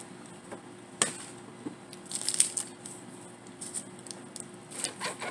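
A foil candy-bar wrapper crinkling in short, scattered bursts as a chocolate-dipped wafer bar is unwrapped and bitten, with crisp crunches from the wafer.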